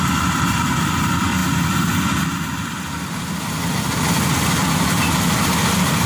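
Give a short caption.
Combine harvester engine running steadily while the machine cuts and threshes rice.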